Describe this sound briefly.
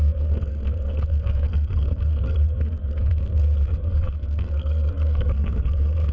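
A mountain bike ridden on dirt tracks, heard from a camera mounted on the bike. Heavy wind rumble on the microphone is mixed with tyre noise on the ground, a steady hum and scattered light rattles.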